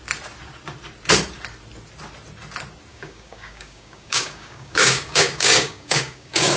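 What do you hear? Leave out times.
Underwood manual typewriter being readied.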